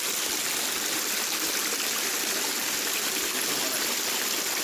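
Shallow stream running over flat rock ledges: a steady rush and trickle of water.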